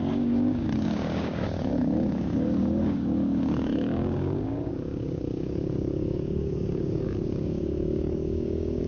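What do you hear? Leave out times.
Quad bike engine revving up and down as it is ridden over sand, with a rushing noise over the top.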